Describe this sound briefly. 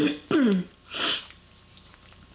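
A person clearing their throat: a few short throaty sounds, the last sliding down in pitch.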